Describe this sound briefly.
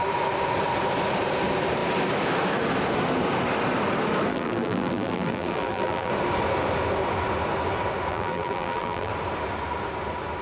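An EN57 electric multiple unit approaching and passing on the track.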